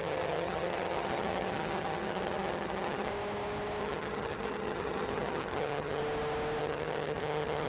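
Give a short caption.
Formula 1600 race car engine under hard acceleration.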